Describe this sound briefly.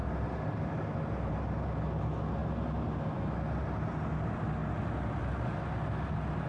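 Crawler bulldozer's diesel engine running steadily with an even low drone.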